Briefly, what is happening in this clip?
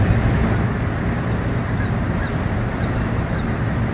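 Outdoor ambience: a steady low wind rumble on the microphone.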